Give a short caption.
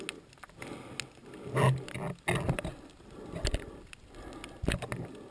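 Muffled underwater sound picked up by a camera in its housing while scuba diving.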